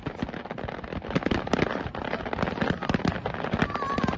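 Aerial fireworks finale: a continuous barrage of shells bursting, several loud bangs a second overlapping over a constant crackle.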